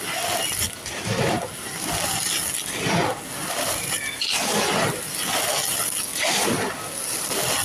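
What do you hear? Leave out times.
Dry, gritty red sand with small stones poured from cupped hands back onto a pile in repeated handfuls, the grains hissing and the pebbles clicking and pattering as they land.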